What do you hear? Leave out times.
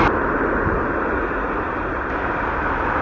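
Jet airliner engines heard close to the runway: a steady loud roar with a high whine that falls slightly in pitch as the aircraft passes.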